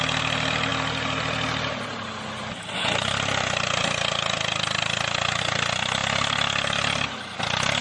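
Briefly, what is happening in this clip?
Tractor engine running steadily.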